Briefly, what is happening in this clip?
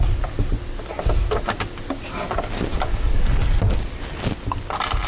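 Scattered small clicks, taps and knocks of hands working the metal lever linkage of a Dual CS 607 turntable's tonearm lift mechanism, over a faint steady hum.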